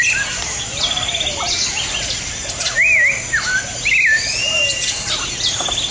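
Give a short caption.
A chorus of several wild birds calling and singing: many short chirps and quick whistled notes, with a series of low, arched notes repeating underneath. A steady high-pitched tone runs throughout.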